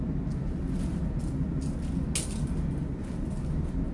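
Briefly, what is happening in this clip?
Scattered light clicks and taps of plastic and metal parts being handled as a flashlight holder and camera mount are fitted on a metal pole.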